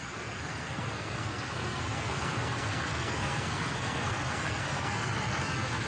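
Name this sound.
weir water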